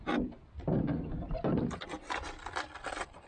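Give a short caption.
Knocks and scraping on a canoe, Northstar solo canoe.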